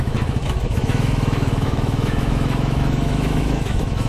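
Royal Enfield Classic motorcycle's single-cylinder engine running at an even pace while riding, with a steady, pulsing exhaust beat.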